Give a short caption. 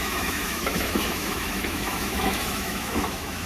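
Taff Vale Railway O2 class 0-6-2 tank engine slowly drawing a rake of coaches away, a steady rumble with scattered, irregular clicks of the wheels over the rail joints.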